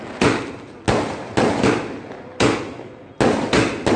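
Aerial fireworks going off in a rapid series: about nine sharp bangs, each less than a second apart, each trailing off with a short crackling echo.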